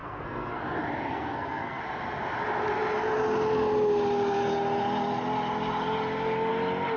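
Lexus LFA NBR Edition's 4.8-litre V10 at high revs as the car drives past. The note swells to its loudest about halfway through, holds a steady pitch, then eases off slightly near the end.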